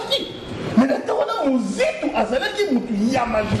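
A person talking with chuckling laughter mixed into the speech.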